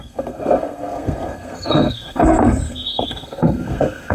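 Plastic front bumper of a VW T4 knocking and scraping against the van's front as it is shuffled by hand into position on its mounting slides, with irregular thuds, the loudest about halfway through. A bird chirps a few times in the middle.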